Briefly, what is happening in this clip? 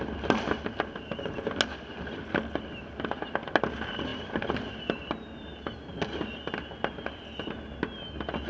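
Many fireworks going off around a neighbourhood.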